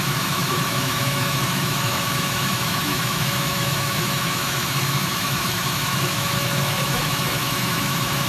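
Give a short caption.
A 30-watt air-cooled CO2 laser cutter running while it cuts plexiglass: a steady whirr and hiss from its fans and air with a low hum, and a thin whine that comes and goes as the cutting head travels across the sheet.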